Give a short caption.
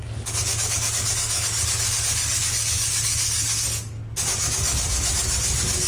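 Hands crushing and rubbing lumps of baking soda.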